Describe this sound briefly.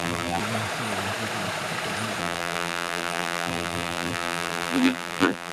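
River water rushing steadily, a continuous hiss of flowing water.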